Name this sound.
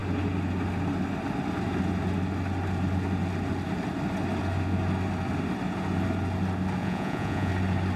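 combine harvester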